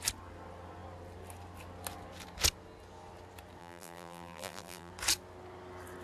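Dexter Dextreme fillet knife slicing a mutton snapper fillet off the rib cage and backbone, with about five sharp clicks and scrapes as the blade meets bone, the loudest about two and a half seconds in, over a steady low hum.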